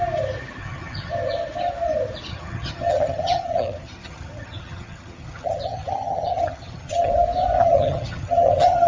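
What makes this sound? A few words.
dove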